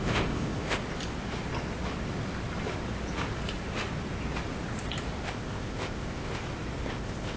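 Mouth-closed chewing of a crunchy raw Aji Limon pepper: faint, irregular crisp crunches over a steady room hiss.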